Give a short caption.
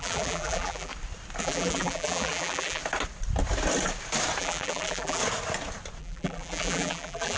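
Hand digging tools scraping and scooping volcanic sand and gravel, loading a wheelbarrow, in irregular strokes with gritty crunches and knocks.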